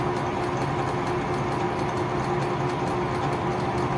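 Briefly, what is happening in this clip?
Craftsman 12-inch metal lathe.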